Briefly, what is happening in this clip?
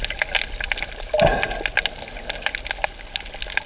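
Underwater sound picked up by a diving GoPro.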